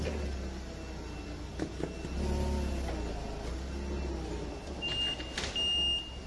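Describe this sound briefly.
STILL forklift running and maneuvering, its drive and hydraulics giving a whine that rises and falls over a steady low rumble.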